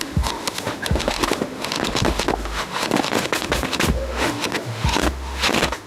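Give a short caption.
Paper pages of a paperback manga volume being flipped.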